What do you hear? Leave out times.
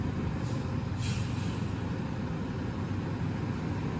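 Fire engine's diesel engine running in the station bay and pulling out.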